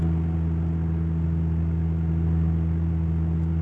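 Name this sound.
handsaw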